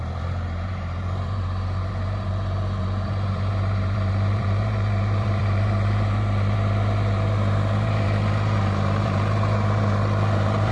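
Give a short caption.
Sonalika DI 50 RX 4wd tractor's diesel engine running steadily under load, pulling a trolley loaded with potato sacks.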